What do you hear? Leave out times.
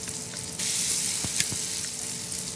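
Batter-coated mushroom pieces sizzling in hot oil as tempura deep-fries.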